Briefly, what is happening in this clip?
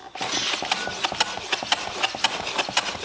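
Hand woodworking on a shooting board.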